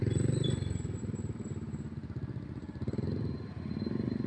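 A motor vehicle engine running, loud at first, easing off about one and a half seconds in and building again near the end.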